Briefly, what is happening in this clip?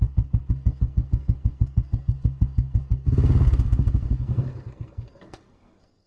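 Royal Enfield motorcycle's single-cylinder engine running.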